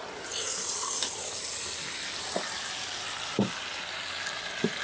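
Chicken pieces frying in oil in a large metal pot, sizzling steadily from about half a second in as a wooden spoon stirs them. The spoon knocks against the pot three times, the loudest knock a little past halfway.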